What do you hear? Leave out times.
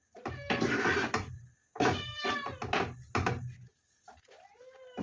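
Spatula stirring chicken through thick butter chicken sauce in a nonstick pan: repeated wet, squelching scraping strokes.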